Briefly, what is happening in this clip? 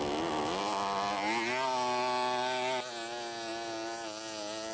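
Several 50cc two-stroke racing mopeds revving as they ride past, engine pitch rising and falling with the throttle.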